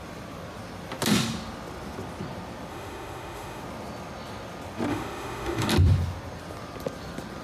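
Two sharp knocks about five seconds apart, the second heavier and deeper, with a smaller knock just before it: a wooden deck hatch lid on a fibreglass boat being opened and then let down shut over its storage well.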